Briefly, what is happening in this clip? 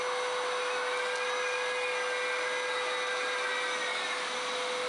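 Prestige Typhoon 05 1200-watt wet-and-dry vacuum cleaner running steadily with an even whine, drawing air through its floor nozzle over a tiled floor.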